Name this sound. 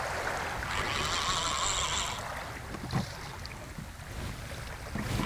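fishing reel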